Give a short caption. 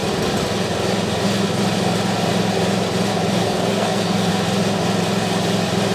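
Petrol snowblower engine starting.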